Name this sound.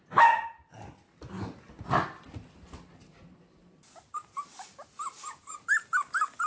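puppy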